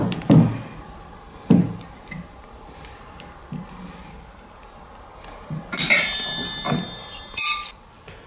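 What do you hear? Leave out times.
Vintage AEG electric drill spinning a circular saw disc freely, run in short trigger bursts whose whine rises and falls.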